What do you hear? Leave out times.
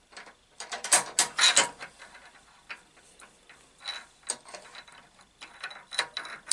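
Hand work on a mill/drill's spindle and chuck.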